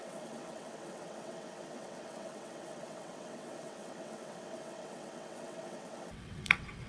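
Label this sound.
room tone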